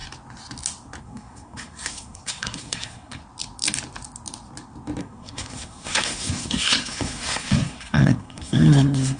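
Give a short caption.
A sheet of origami paper being folded and creased by hand: irregular rustling and crinkling, with short sharp strokes as fingers press along the folds.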